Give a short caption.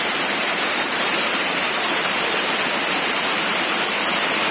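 Waterfall pouring down a rock face into a rocky pool.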